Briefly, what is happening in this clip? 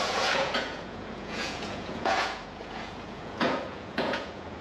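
Construction work: irregular clanks and knocks of building materials being handled and struck by labourers, about a dozen sharp hits, some ringing briefly.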